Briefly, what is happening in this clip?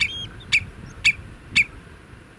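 Common redshank giving alarm calls.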